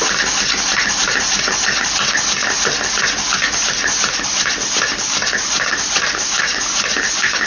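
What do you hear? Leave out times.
Homemade single-cylinder model steam engine running on live steam: a rapid, even chuffing from the cylinder over a steady hiss of steam.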